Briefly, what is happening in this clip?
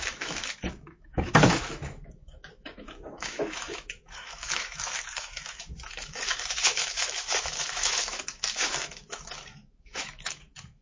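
Cardboard box flaps and foil trading-card pack wrappers being handled: scattered clicks and rustles.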